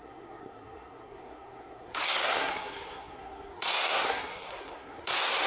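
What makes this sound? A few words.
gunshot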